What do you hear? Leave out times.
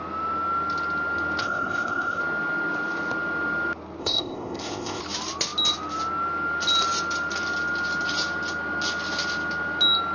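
Induction cooker whining at a steady high pitch over the hum of its cooling fan.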